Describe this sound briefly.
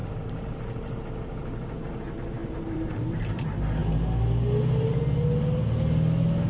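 Motor vehicle travelling along a road: steady engine and road noise from the vehicle carrying the camera.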